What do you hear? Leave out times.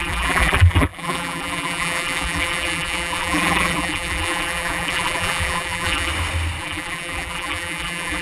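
Motorcycle riding at road speed, heard from its onboard camera: a steady low engine drone mixed with wind rush on the microphone.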